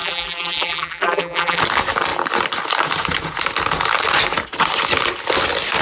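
A mail envelope being torn open by hand, with irregular paper tearing and the crinkling and rustling of its packaging; the loudest rip comes about four seconds in.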